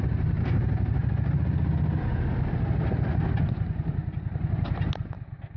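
A vehicle's engine running with a low, pulsing rumble as it moves down a dirt driveway, with a few light knocks; it gets quieter about four and a half seconds in.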